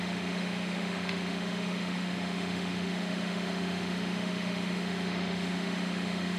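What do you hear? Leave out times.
Concrete floor grinder-polisher running with a high whine.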